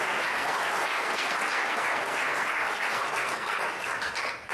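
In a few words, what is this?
applause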